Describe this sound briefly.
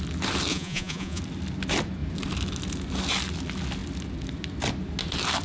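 Hands squishing, poking and stretching a soft slime packed with bingsu beads and clay, giving irregular crunches, crackles and pops over a low steady hum.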